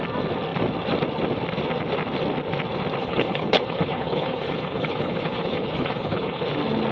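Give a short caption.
Wind rushing over the microphone of a camera mounted on a moving road bike, a steady loud noise with tyre hum underneath.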